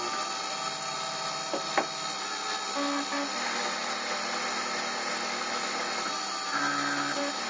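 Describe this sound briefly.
Emco Compact 5 CNC lathe turning an aluminium bar: the spindle and feed drives run steadily with a high whine and hiss as the tool cuts, with a few short changes in tone.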